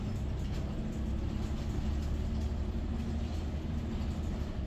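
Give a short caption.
Cabin sound of a Scania OmniCity city bus under way: a steady low engine rumble with a whine that drifts slowly in pitch, and occasional short clicks and knocks from the body.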